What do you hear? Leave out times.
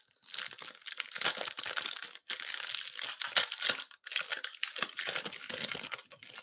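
Plastic wrapping on a box of trading cards being torn open and crinkled by hand, in rustling bursts.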